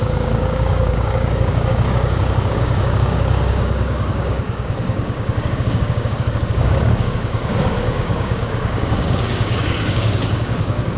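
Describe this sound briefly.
Motor vehicle engines running at a steady road speed, a low rumble with a faint engine note that wavers slowly, mixed with road noise.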